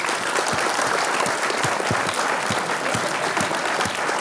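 Audience applauding: dense, steady hand-clapping from a large crowd.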